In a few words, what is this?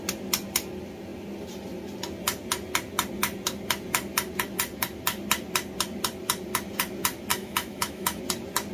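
hammer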